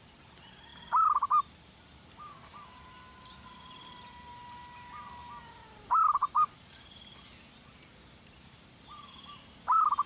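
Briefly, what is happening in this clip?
Female zebra dove (perkutut) cooing, the call used as a lure.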